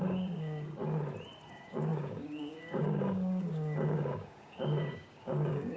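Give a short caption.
Male lion roaring.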